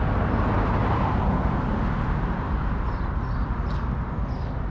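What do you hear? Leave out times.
A motor vehicle passing by on the street.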